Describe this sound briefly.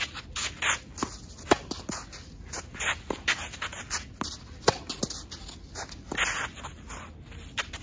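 Tennis rally.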